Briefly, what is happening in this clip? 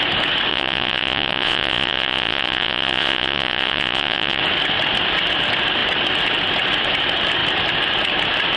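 PCMC 23 cm napkin-converting machine running steadily at speed as it folds and stacks paper napkins: a loud, unbroken mechanical running noise with a strong high-pitched rush.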